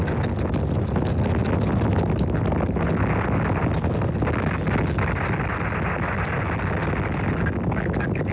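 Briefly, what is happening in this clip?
Saturn V rocket roar, a continuous rumbling crackle with a windy, buffeting edge from the microphone.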